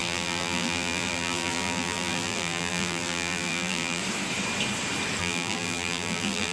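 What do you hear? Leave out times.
Steady rush of water pouring and bubbling into concrete fish-rearing tanks, with a continuous high whine from the electric aeration blower running alongside.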